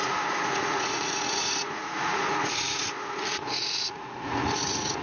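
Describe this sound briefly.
Hand-held turning chisel cutting a large wooden disc on a spinning wood lathe: a rough, uneven scraping of steel on wood over the steady hum of the lathe motor.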